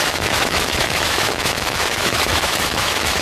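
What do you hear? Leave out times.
Heavy rain falling steadily on forest leaves, an even hiss full of close drop hits.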